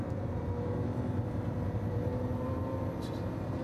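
Lamborghini Aventador LP700-4's 6.5-litre naturally aspirated V12 running on track, heard from inside the cabin, its note climbing slowly in pitch.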